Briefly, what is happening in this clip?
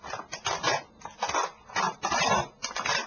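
Small model Leopard tank crunching and cracking under a sneaker's repeated stomps and grinding: a fast, irregular run of short cracks.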